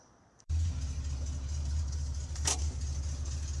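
Steady low rumble of a 1966 Ford Mustang's engine running, heard from inside the car's cabin, cutting in suddenly about two-thirds of a second in. One sharp click comes near the middle.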